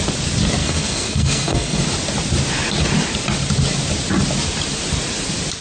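Screwdriver driving screws into the plastic bottom plate of a Roomba 580 robot vacuum: scattered small clicks and scrapes of metal on screw heads and plastic over a steady hiss.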